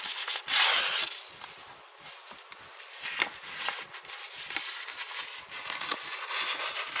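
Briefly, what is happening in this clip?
A square sheet of origami paper rustling and rubbing under the fingers as it is folded and its creases pressed flat, coming in uneven bursts with a few sharp clicks of the paper.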